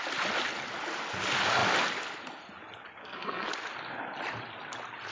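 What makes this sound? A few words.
waves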